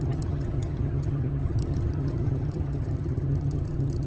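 A car on the move, heard from inside its cabin: a steady low rumble of engine and road noise.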